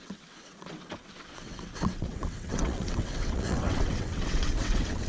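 Wind rumbling on the camera microphone as the mountain bike picks up speed downhill, growing loud from about one and a half seconds in, over scattered sharp clicks and rattles of the bike on the rough dirt trail.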